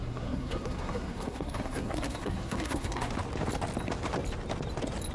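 Hooves of a saddled horse clopping faintly and irregularly as it is led at a walk.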